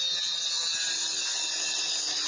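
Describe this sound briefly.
Angle grinder with a thin cut-off disc cutting through flat steel plate along a marked knife outline.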